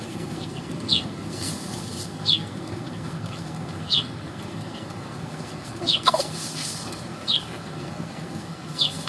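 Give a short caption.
Chickens calling.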